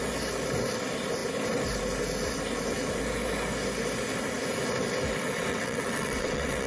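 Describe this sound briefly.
Handheld brazing torch flame burning steadily as copper refrigerant tubing is brazed onto a freezer compressor.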